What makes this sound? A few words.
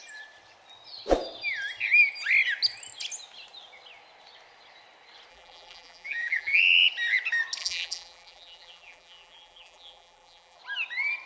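bird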